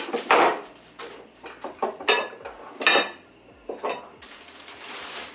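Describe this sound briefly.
Kitchen items clinking and knocking on a worktop: glass jars and dishes clattering in a run of separate knocks, some of them ringing briefly.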